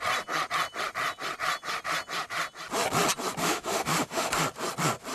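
Hand pruning saw cutting through a dead log in quick, even back-and-forth strokes, about five a second.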